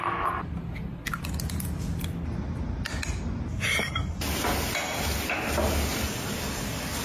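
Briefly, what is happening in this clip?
Handling sounds of small objects and packaging, with clicks and rustles.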